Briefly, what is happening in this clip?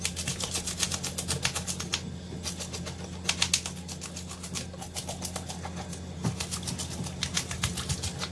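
Tap water running into a stainless steel sink while hands rub and rinse a whole fish, giving a rapid, irregular patter of small splashes and wet slaps.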